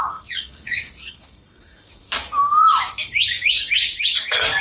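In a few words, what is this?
birds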